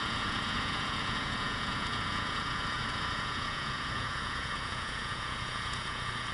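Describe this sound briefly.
Arctic Cat snowmobile's two-stroke engine running at cruising speed, heard from on board.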